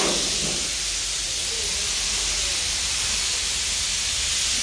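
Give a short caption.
Compressed-air blow gun hissing steadily, with a few brief louder surges, blowing sanding dust off the camper body before painting.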